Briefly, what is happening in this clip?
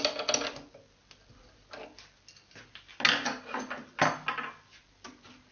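Metallic clattering and rattling from an Optimum D180 mini lathe set up for milling aluminium.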